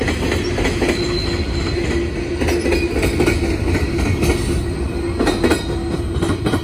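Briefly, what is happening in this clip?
Freight train of autorack cars and covered hoppers passing.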